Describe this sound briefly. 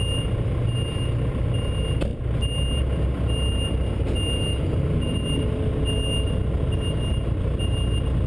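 A vehicle's engine rumbling steadily.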